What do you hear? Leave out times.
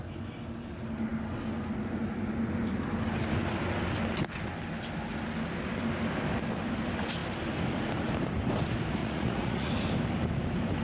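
A few clicks of a steel door's handle and latch.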